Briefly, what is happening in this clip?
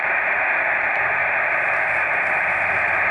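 Radio receiver's speaker hissing with steady band-limited static, a faint steady tone running through it, while the operator listens for an answer to a CQ call.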